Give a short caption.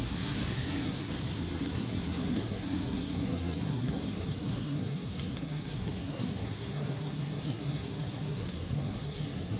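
Car driving in rain, heard from inside the cabin: a steady low drone of engine and tyres under an even hiss of rain and wet road.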